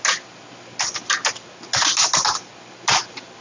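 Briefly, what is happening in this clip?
Computer keyboard typing in short bursts of keystrokes, with scattered single clicks between them.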